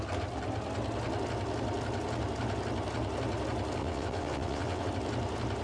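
Janome Memory Craft 14000 sewing machine running steadily at fast speed, stitching a long decorative blanket-style stitch through the layers of a quilt's binding with its built-in AccuFeed walking foot.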